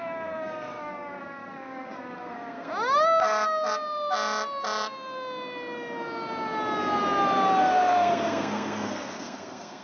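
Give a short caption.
Fire truck sirens: wails rising and falling in pitch.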